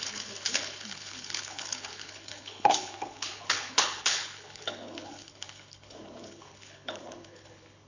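Water just poured into a pan of hot oil and sautéed shallots and garlic, sizzling and fading away as it settles. About two and a half to four seconds in come several sharp clicks of the metal spoon and pan.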